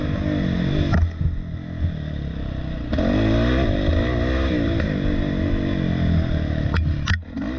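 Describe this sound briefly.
Off-road dirt bike engine, heard close from the rider's position, revving up and down repeatedly as it is ridden hard along a wooded trail, with clatter.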